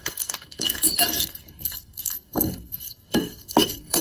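Metal slotted spoon clinking and scraping against a ceramic bowl while stirring seasoned raw chicken pieces, in a string of irregular knocks.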